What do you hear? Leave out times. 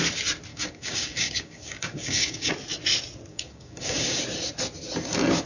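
Sheets of 65 lb cardstock rustling and sliding against a table as they are handled.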